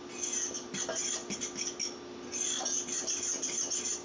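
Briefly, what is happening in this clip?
A fork stirring flour and spices in a mixing bowl.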